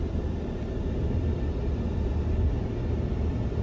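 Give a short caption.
Ford F-150 pickup driving, heard from inside the cab: a steady low rumble of engine and tyre noise.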